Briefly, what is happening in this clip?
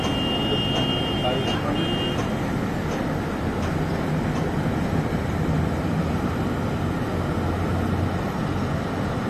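A swollen, muddy river in flood, its water rushing steadily over rocks and gravel.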